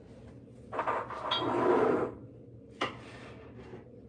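Kitchen containers being handled on a counter: a short rustling clatter for about a second, then a single sharp knock a second later, like a plastic funnel and bottle being set down.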